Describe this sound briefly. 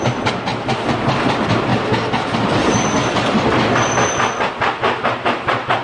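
New York, Susquehanna & Western No. 142 steam locomotive passing with passenger cars, its exhaust chuffing in a fast, steady rhythm.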